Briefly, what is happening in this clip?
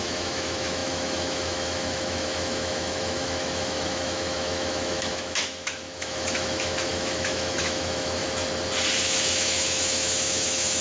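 Industrial thermoforming (vacuum forming) machine running with a steady hum and a steady whine.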